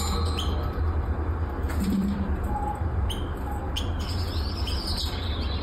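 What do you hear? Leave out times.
Grass parakeet (Neophema) twittering.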